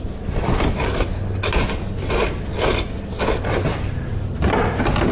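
A string of short, irregular scrapes and clicks from a screwdriver working at the rusty, broken Phillips screws and plastic anchors that hold a car's plastic underbody splash shield.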